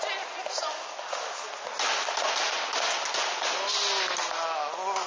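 Hoofbeats of a ridden Rocky Mountain Horse at the tölt, its four-beat gait: quick, sharp knocks on the floor, starting about two seconds in and getting louder as it comes close.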